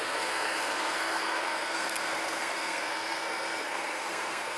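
DB Class 218 diesel-hydraulic locomotive running as it draws its train toward the platform, a steady engine and rail noise. There is a brief click about two seconds in.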